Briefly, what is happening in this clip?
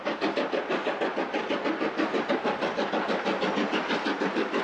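Steam locomotives working hard up a gradient: rapid, steady exhaust chuffing.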